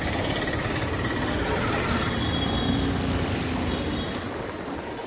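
Steady street traffic noise: a constant rumble and hiss with no distinct single event.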